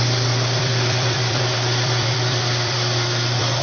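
Power drill running steadily as it bores a pilot hole through a wooden strip, the bit cutting into the wood. It starts abruptly, over a steady low hum.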